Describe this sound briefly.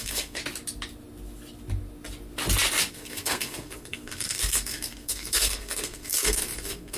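Plastic trading-card pack wrappers crinkling and tearing as packs are ripped open and handled, in irregular bursts.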